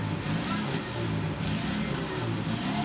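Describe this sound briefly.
Road traffic: vehicle engines running and passing, rising and falling in pitch.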